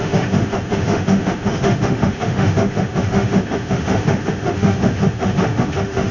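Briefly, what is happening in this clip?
Steam locomotive running: a fast, even chuffing pulse over a steady hiss.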